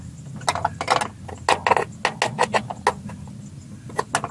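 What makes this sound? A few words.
hand tools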